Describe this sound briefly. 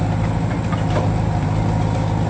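Steady engine idling sound with a constant low hum, played for a toy excavator as it is run along the floor, with a few light clicks.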